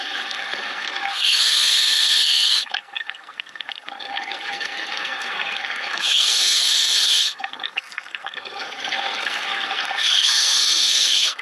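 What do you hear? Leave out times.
A scuba diver breathing through a regulator underwater.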